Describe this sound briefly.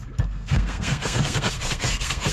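Rasping, rubbing strokes in quick succession, of hand work on a hard surface.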